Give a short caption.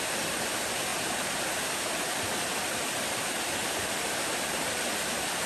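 Small waterfall splashing into a rocky pool.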